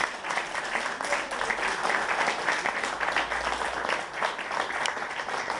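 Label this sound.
applause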